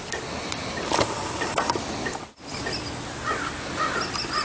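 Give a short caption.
Birds calling outdoors in three bursts of short repeated notes, with a few higher chirps between them.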